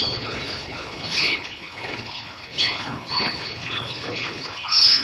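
Small aviary songbirds fluttering their wings in several short bursts, with a few brief high chirps.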